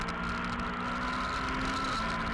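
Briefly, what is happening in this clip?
Rally car's engine heard from inside the cockpit, running hard under load. Its pitch climbs steadily through each gear and drops back at each upshift, a few times, with a steady high whine over it.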